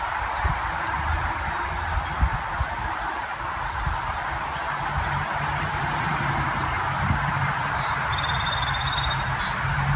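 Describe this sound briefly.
Outdoor summer ambience.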